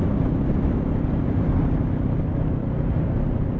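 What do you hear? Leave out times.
Motorcycle cruising steadily at road speed: a steady engine hum under heavy wind rush on the action camera's microphone.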